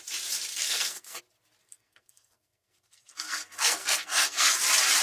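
Wall putty being rubbed in circular strokes over a rough wall with a hand-held applicator, a scratchy scraping. It comes in two spells, the first about a second and a half long, then a pause of about two seconds, then a second spell of about two seconds.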